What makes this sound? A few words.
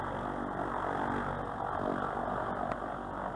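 engine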